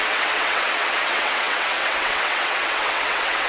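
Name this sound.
rain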